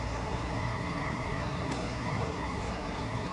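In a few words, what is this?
aircraft engine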